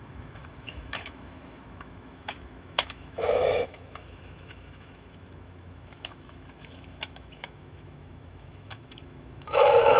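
Scattered light plastic clicks and snaps as the parts of a VTech Switch and Go velociraptor-to-helicopter toy are folded and turned by hand. Two short louder sounds break in, one about three and a half seconds in and a longer one near the end.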